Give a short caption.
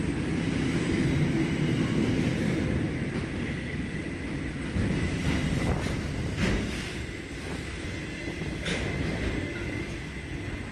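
Pacific National NR class diesel-electric locomotive passing close by at the head of a freight train of container flat wagons: the engine runs over the heavy rumble of wheels on rail, the wheels squeal at times, and there are clacks as the wagons roll over the rail joints.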